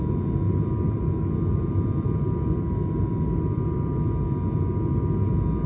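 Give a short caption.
Steady cabin noise of a high-wing turboprop airliner on approach: a low, even rumble with a constant high whine from the engines and propellers over it.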